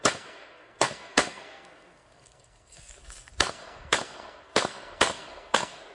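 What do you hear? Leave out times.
Pistol shots from a competitor's stage run.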